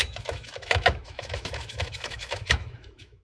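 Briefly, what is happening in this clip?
Quick, irregular clicking and rattling with a few brief pauses: hands and a screwdriver working the AIO water cooler's pump head as it is screwed down onto the CPU.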